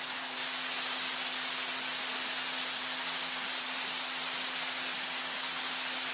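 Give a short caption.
Atlas Copco GA315 VSD FF oil-injected rotary screw air compressor running: a steady, loud rush of air noise with an even hum underneath, unchanging throughout.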